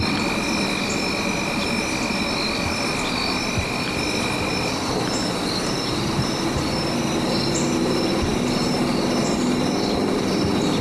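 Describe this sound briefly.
Crickets and other insects chirping and trilling steadily.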